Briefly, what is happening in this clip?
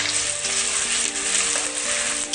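Sliced onions sizzling loudly in hot soybean oil in a karahi, with the scrape and frequent clicks of a spatula stirring them through the pan. The sizzle is fiercest just after the onions go in and eases a little later on.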